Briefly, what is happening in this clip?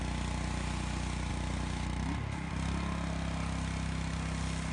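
Makita EHW200 engine-driven high-pressure washer running steadily under load, its small engine humming beneath the hiss of the high-pressure water jet spraying onto asphalt.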